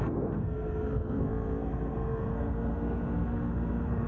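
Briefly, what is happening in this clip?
Kawasaki Ninja 250R's parallel-twin engine, fitted with new headers and exhaust, running under way with low wind rumble.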